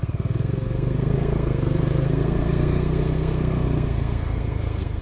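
Motorcycle engine running at low road speed, its pitch rising a little and then easing off, fading out near the end.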